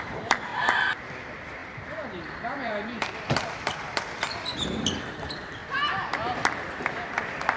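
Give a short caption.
Table tennis rallies: the ball clicks off bats and table in quick runs of hits, several runs in all.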